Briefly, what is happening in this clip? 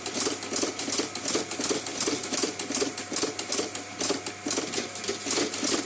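RC 2000 terminal crimping machine working at high speed, its press clattering in rapid, even strokes as brass terminals are crimped onto wire ends, over a steady hum.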